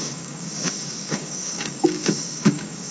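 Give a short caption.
Wooden knocks and clunks as wooden shelf rails and a ladder end are handled and fitted together.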